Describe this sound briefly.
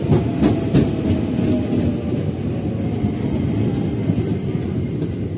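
KRL Commuter Line electric multiple unit running past the platform.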